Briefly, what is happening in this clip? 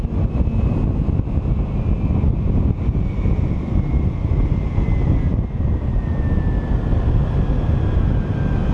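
Kawasaki Ninja 300's parallel-twin engine running while the motorcycle is ridden, over a steady rush of wind and road noise.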